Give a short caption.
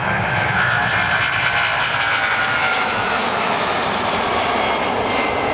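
Twin jet engines of a Boeing 777-200ER at takeoff thrust as the airliner lifts off and climbs.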